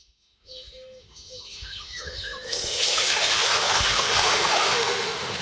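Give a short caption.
Scattered light handling clicks with birds chirping in the background.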